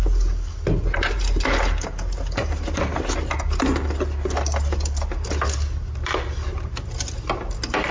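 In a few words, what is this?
wiring harness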